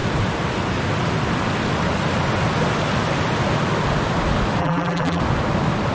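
Steady rushing of running water at an even level.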